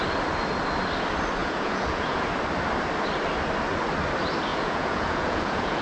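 Steady rush of a stream's flowing water, with a few faint, short high chirps.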